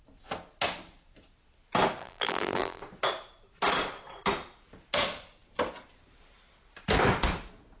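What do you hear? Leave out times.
Someone rummaging in a refrigerator: an irregular run of knocks, bumps and rattles as things inside are shifted about.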